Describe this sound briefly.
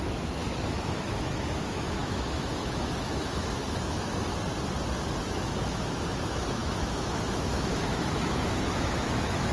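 Creek water rushing through a boulder-choked gorge, a steady rush.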